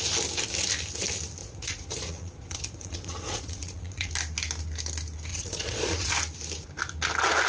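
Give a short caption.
Hands crushing and crumbling handfuls of dry soap shavings, curls and flakes, giving repeated crackling crunches.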